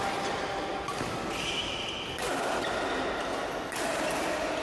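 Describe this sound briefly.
Badminton play: rackets striking shuttlecocks with sharp clicks several times, and court shoes squeaking on the sports floor in two long squeaks, echoing in a large hall.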